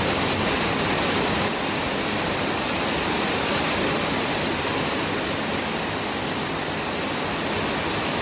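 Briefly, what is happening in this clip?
Heavy rain pouring, a steady dense rushing hiss with no breaks.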